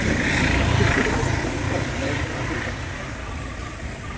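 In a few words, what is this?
street traffic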